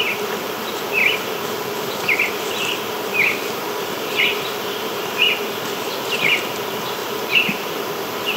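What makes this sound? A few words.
animal call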